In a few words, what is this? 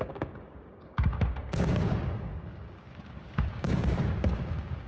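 fireworks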